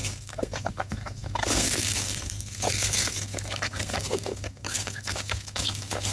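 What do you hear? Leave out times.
Helmeted guineafowl pecking seed off the tops of wooden stumps: an irregular, continuous run of sharp beak taps on wood and the crunch of seed, with a few louder knocks.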